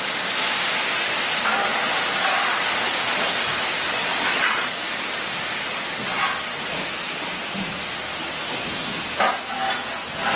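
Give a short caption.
Steady hiss of steam from a K-class steam locomotive standing in steam, with a few brief fainter sounds over it.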